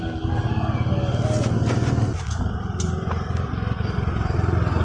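Small motorcycle engine running as a motorbike comes up the road, its sound getting louder about half a second in.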